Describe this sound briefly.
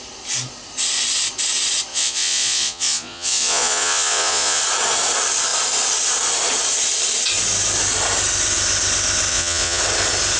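Airbrush spraying paint: a hiss that cuts on and off in short bursts.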